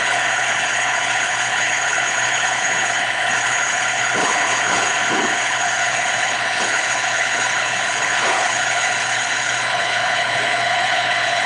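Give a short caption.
Printrbot Play 3D printer running a print, its stepper motors whining at a steady pitch over the constant whir of the print-head cooling fan.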